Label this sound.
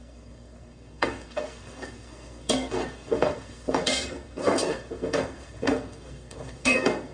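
stirring spoon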